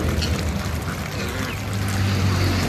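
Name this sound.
duck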